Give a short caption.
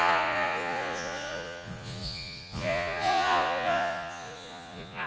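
Volleyball rally in a gym hall: the ball knocked back and forth amid players' and spectators' calls.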